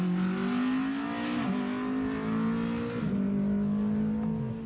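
Slalom race car's engine accelerating hard. The pitch climbs and breaks back at two gear changes, then the engine eases off near the end.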